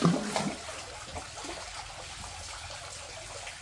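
Water running and trickling steadily into a large fish tank. It is a little louder for the first half-second.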